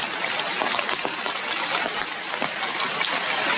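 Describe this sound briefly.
Steady rain falling, a continuous hiss with many sharp drop hits scattered through it.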